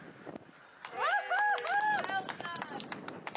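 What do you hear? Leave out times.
A horse's hooves cantering over an all-weather arena surface, with wind buffeting the microphone.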